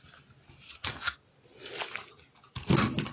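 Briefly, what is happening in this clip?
Folding trauma shears being handled.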